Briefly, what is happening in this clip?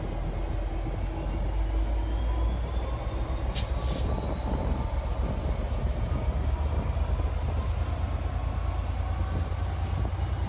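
V/Line N class diesel-electric locomotive passing close by with its N type carriages.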